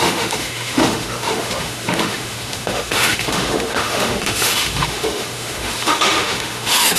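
A metal ladle and spatula stirring thick tteokbokki sauce in a large steel pan, with irregular sharp clinks and scrapes of metal against the pan.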